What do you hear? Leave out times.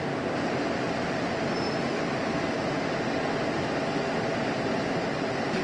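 Bombardier Innovia APM 100 automated people-mover car running slowly along its guideway, with a steady rushing hum and a faint steady tone.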